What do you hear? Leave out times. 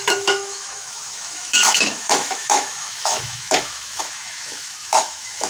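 Metal spoon stirring thick grated-carrot halwa in an aluminium pan.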